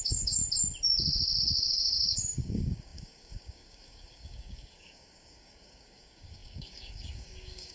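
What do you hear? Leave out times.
Wind buffeting the microphone in gusts.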